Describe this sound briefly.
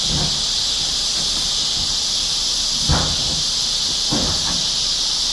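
Steady high-pitched buzzing of a summer insect chorus, even and unbroken.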